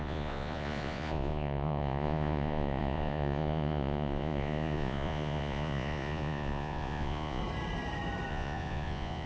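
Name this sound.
train horn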